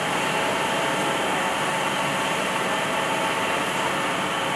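Steady machinery noise: an even hiss with a faint hum running through it, unchanging throughout.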